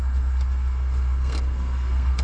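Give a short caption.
A steady low mechanical hum.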